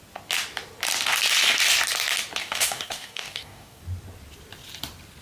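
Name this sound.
plastic packaging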